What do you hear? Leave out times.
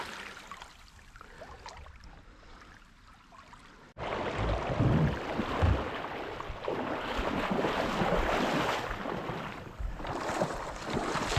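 Fast river current rushing and sloshing around a kayak.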